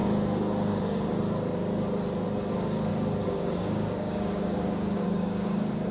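Petrol lawn mower engine running steadily outside, a continuous even drone.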